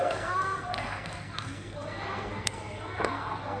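A badminton racket striking a shuttlecock: one sharp crack about two and a half seconds in, with a few fainter knocks around it, over people's voices.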